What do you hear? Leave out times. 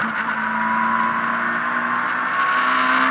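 Abarth Punto S2000 rally car at racing speed, heard from inside the cockpit: its 2.0-litre four-cylinder engine climbs in pitch and drops sharply several times as the gears change.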